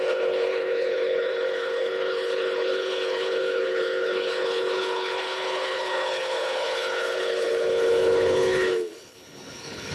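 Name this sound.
steam whistle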